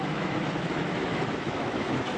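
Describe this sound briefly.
Philadelphia Toboggan Coasters wooden roller coaster train rumbling along its track, with riders' voices and shouts over it.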